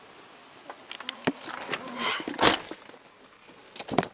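Clothing rubbing on a body-worn microphone, with a string of clicks and knocks as a person climbs into a vehicle; the loudest knock comes near the middle.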